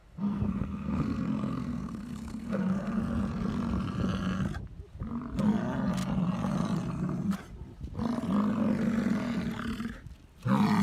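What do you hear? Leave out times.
Bull American bison bellowing in the rut.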